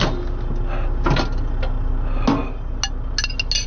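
Knocks, clinks and clatter of dishes, containers and other belongings being handled and packed up. The clatter comes a few times, with a quick run of small high clicks near the end, over a steady low hum.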